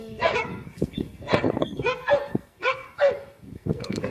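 A dog barking, a series of short, sharp barks.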